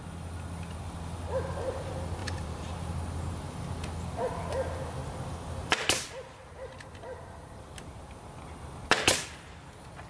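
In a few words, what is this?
nail gun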